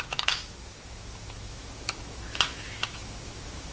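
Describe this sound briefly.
AA batteries being slid and pressed into the plastic battery holder of a Canon Auto Winder A: an irregular series of sharp clicks and light knocks as the metal-cased cells meet the holder and its contacts.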